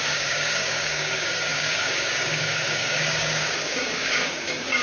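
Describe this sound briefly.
Chopped onions, tomatoes and curry leaves sizzling in hot oil in an aluminium pressure cooker.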